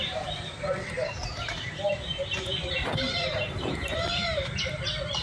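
Birds chirping and calling in the background, many short overlapping calls, with a single sharp knock a little past two and a half seconds in.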